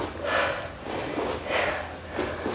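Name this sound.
breathing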